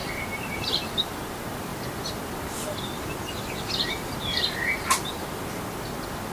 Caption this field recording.
Morning in the allotment garden, Recorded with Olympus L11